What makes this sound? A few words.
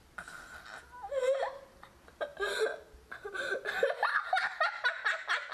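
laughter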